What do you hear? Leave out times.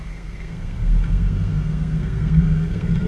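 A car driving, heard from a camera mounted on the front of the car: a steady low rumble of engine and road noise with a faint high whine over it through most of the stretch.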